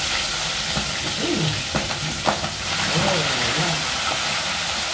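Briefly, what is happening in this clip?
A few knife chops on a wooden cutting board.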